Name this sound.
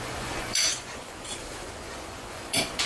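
fork and plate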